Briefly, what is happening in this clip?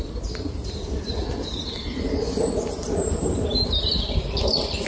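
Boeing 737-800 airliner's CFM56 engines making a low rumble that grows steadily louder as it descends on approach overhead.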